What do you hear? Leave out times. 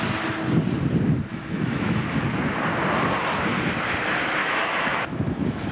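Gusty wind buffeting an outdoor camcorder microphone, a rushing noise that keeps swelling and dipping.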